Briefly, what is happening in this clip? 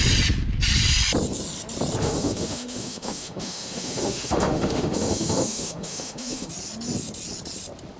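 Air-fed spray gun spraying Raptor bed-liner coating, hissing in short bursts as the trigger is pulled and released over and over.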